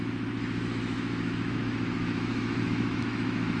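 A steady, low engine hum running at a constant speed, with a fine rapid pulse, over a continuous background of outdoor noise.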